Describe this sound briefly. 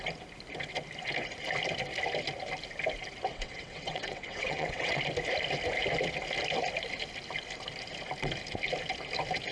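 Water rushing and splashing along the hull of a racing canoe under way, with the splash of paddle strokes.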